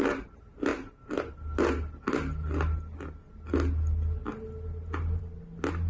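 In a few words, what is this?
chewing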